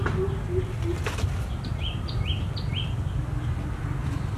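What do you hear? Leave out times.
Wild birds calling.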